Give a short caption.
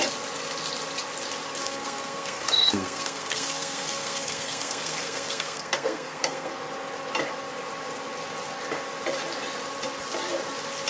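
Onion, green chilli and garlic pieces sizzling in oil in a nonstick frying pan as a wooden spatula stirs them, with occasional knocks of the spatula against the pan.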